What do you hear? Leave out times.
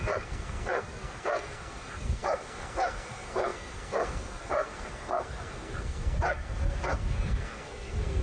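German Shepherd barking repeatedly at a protection helper.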